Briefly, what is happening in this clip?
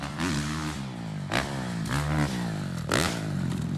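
Several motocross bikes ride the track, their engines revving up and down so the pitch rises and falls with each throttle blip and gear change.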